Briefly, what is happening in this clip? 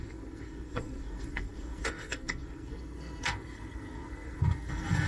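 Scattered light clicks and clinks of a metal spoon and dishes being handled on a kitchen counter.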